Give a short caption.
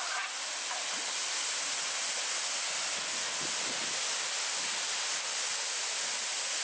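Waterfall and stream water rushing over rocks in a steady, unbroken hiss.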